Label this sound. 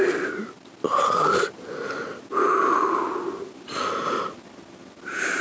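snoring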